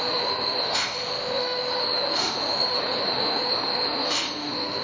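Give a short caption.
Tailift TPR-1230H radial arm drill running: a steady high-pitched whine over a low hum.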